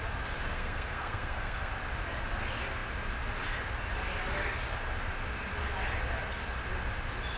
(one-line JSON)
{"title": "Ave., Seattle, WA, USA - Doc Maynard's Pub (Underground Tour Intro)", "date": "2014-11-12 11:05:00", "description": "Inside a restored 1890s saloon, a group of about 25 people listen to the introduction to \"Bill Speidel's Underground Tour.\" Patti A. is the tour guide. Stereo mic (Audio-Technica, AT-822), recorded via Sony MD (MZ-NF810).", "latitude": "47.60", "longitude": "-122.33", "altitude": "30", "timezone": "America/Los_Angeles"}